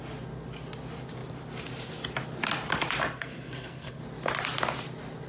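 Paper pages of a picture book being turned and handled: a short crackly rustle about halfway through, and another shortly before the end.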